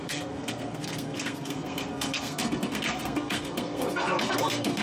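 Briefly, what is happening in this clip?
Irregular clicks and light metallic taps of the sheet-metal lampholder bracket and wiring of a fluorescent light fixture being handled, over a steady low hum.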